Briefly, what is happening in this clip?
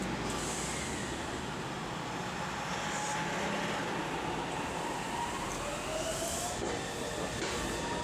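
Meitetsu 3150 series and 3700 series electric multiple unit gathering speed past the platform.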